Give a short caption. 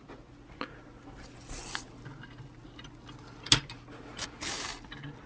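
Small hard plastic toy parts being handled: a quick run of clicks and rustles.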